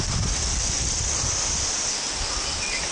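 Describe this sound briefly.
Outdoor country ambience.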